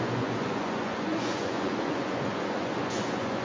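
A steady, fairly loud hiss of background noise with no clear pattern, filling the pause in speech.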